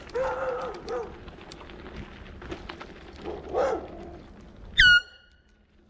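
Dogs barking a few times, with small clicks and crunches from bicycle tyres rolling over gravel. About four and a half seconds in comes one short, loud, high-pitched tone, and then the sound drops away abruptly.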